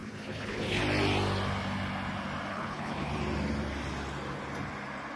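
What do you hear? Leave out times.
Road traffic passing close by.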